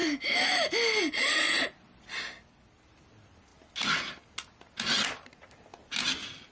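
A voice hums four short notes that rise and fall. Then come three short rubbing or scraping sounds about a second apart as a plastic toy car is moved.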